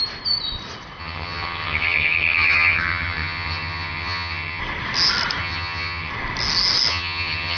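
Wild birds calling: a couple of high whistled notes, then a fast run of about ten notes a little over one and a half seconds in, which is the loudest, and a few short high calls later on. A faint steady insect tone runs underneath.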